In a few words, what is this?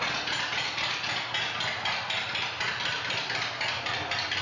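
motorcycle engine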